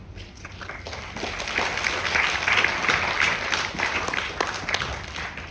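Audience applauding at the end of a solo piano performance: the clapping starts about half a second in, swells to its loudest in the middle and thins out toward the end.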